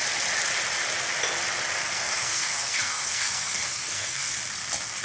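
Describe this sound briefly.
Tomato purée frying in hot oil with sautéed chopped onions in a kadai: a steady sizzle, stirred with a slotted metal spatula that clicks against the pan a few times.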